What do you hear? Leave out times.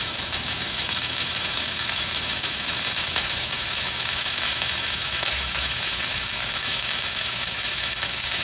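Stick welding (SMAW) with a 7018 electrode, the rod dragged uphill without weaving.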